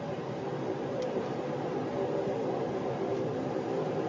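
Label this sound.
car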